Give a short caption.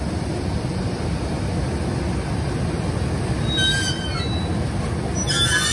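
JR Freight EH200 twin-unit electric locomotive rolling slowly over yard track, a steady rumble of wheels on rail.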